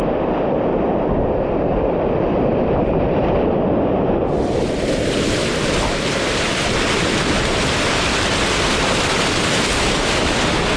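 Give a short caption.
Loud, steady rush of whitewater rapids.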